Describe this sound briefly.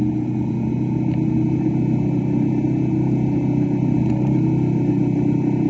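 Motorcycle engine running steadily as the bike cruises along the road, heard from the rider's seat.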